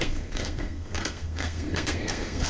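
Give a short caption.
Clear plastic shipping tube being opened by hand and a rifle barrel slid out of it: scattered plastic clicks and scrapes.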